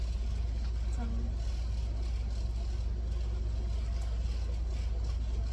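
A steady low hum that does not change, with a brief faint murmur of a voice about a second in.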